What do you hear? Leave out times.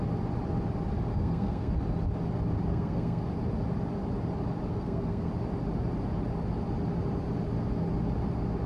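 Steady low mechanical hum with a few held tones, unchanging throughout.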